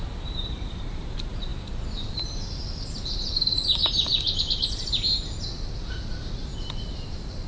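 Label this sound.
songbird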